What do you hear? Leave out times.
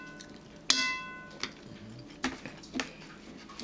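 Close-up crunching and chewing of raw celery, with frequent sharp clicks and small knocks of handling at the table.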